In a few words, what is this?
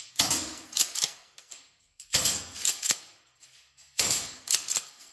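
airsoft shotgun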